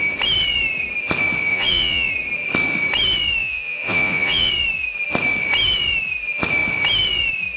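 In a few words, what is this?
fireworks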